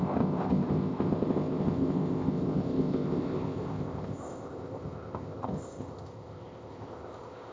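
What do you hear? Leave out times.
Electric multiple-unit (EMU) local train passing close by at speed. A train horn sounds in two long blasts.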